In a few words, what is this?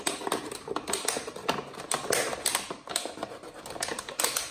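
plastic bottle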